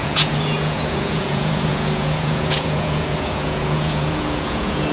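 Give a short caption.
Outdoor ambience: a small bird chirping in short high notes over and over, over a steady low rumble and hiss. Two sharp clicks come in the later part.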